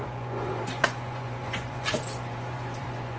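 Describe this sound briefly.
Wooden honey frame being worked down between the spiked rollers of a roller uncapper, with faint scraping and a few sharp clicks and knocks, over a steady low hum.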